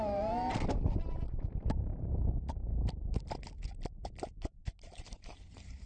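FPV racing quadcopter's four brushless motors (T-Motor F40 2400kv on 4S) whining, the pitch wavering with throttle, then cutting off suddenly about half a second in as the quad crashes. A string of sharp, irregular knocks and clicks follows over the next few seconds as the ejected onboard camera tumbles into the grass.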